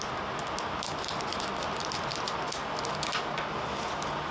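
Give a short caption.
Irregular small clicks, rattles and crinkles from handling little plastic screw-top storage jars and packets of round resin diamond-painting drills, over a steady low background hum.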